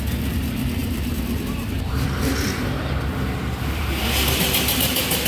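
Show cars driving slowly past one after another, engines running with a steady low rumble, first from a V8 Chevrolet Camaro IROC-Z. About three and a half seconds in, as a modified Honda Civic follows, a burst of hissing and crackle joins the rumble.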